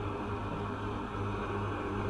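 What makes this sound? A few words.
blender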